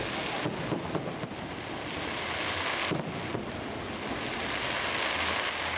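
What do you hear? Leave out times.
Aerial fireworks shells bursting in quick succession, with a dense continuous crackle and a few sharper bangs standing out.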